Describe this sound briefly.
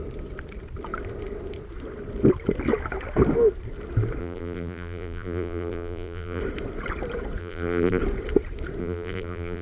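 Muffled underwater sound through a waterproof camera housing.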